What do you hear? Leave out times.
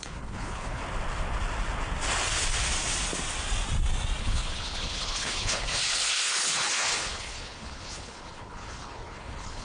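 Pyroland Populum ball-head bomb rockets fired one after another: loud rushing whooshes and shell bursts, several starting suddenly.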